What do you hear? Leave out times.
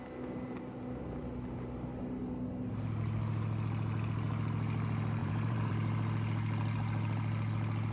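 Chrysler Marine 318 V8 inboard engine of a wooden speed boat running at wide open throttle, a steady drone with water rushing past the hull.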